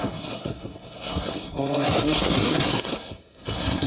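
Packaging rustling and scraping as toy parts are handled and pulled out of a box, uneven and scratchy.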